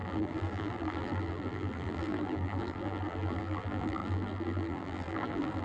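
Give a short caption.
Wake water rushing and splashing along the hull of a Nordic Kayaks Nitro 600 racing kayak as it surfs a motorboat's wake, with wind on the microphone and a steady low drone underneath.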